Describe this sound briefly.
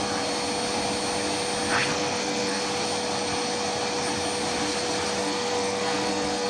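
Canister vacuum cleaner running steadily with a constant whine, its brush nozzle being drawn through a cat's fur.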